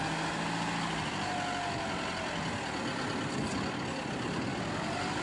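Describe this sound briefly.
John Deere 5100E tractor's turbocharged four-cylinder diesel running steadily while the tractor moves and works its front loader.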